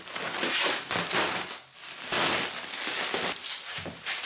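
Plastic wrapping of a newly bought carpet crinkling and rustling as it is handled, in uneven surges with a brief lull about two seconds in.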